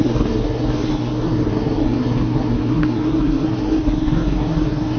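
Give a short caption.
Mark VII Aquajet XT automatic car wash running, heard from inside the car: a steady machine hum over a rushing noise against the bodywork and glass.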